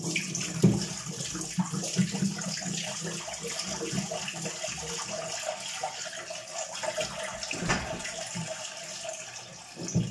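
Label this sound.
pouring water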